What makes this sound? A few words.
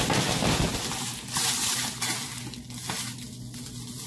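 plastic bag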